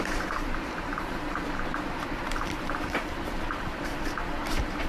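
A cardboard product box handled in the hands, with light rubbing and a few sharp clicks near the end, over a faint steady hum and an irregular string of short high chirps.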